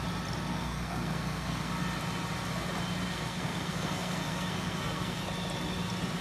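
Steady low hum of aquarium equipment running, with air bubbling through the tank water.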